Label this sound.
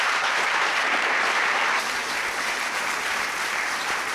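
audience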